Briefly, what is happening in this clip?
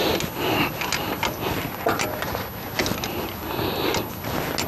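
Ratchet come-along being worked by hand to tension woven-wire fencing, its pawl giving a string of sharp, irregular clicks.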